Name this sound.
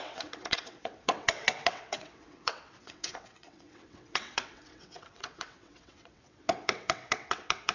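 screwdriver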